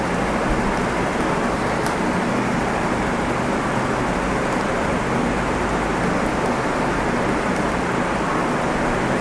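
Steady background hiss with a faint low hum: the room tone of a home recording, without speech.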